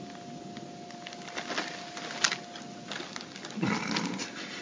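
Tissue paper and a plastic bag rustling and crinkling as two tabby cats shift about on them, the loudest crinkle about halfway through. A short cat vocalization comes about four seconds in.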